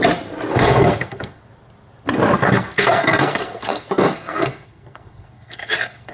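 Hard metal-on-metal clanking as a stripped TH350 transmission's aluminium case is handled on a metal workbench and its internal drum and sprag assembly is pulled out. There are several sharp knocks at the start, a longer run of clattering in the middle and a few light clicks near the end.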